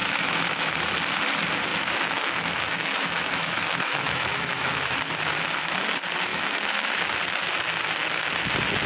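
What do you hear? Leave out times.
Heavy rain falling steadily on a flooded paddy field's standing water, with a tractor's diesel engine running faintly beneath it.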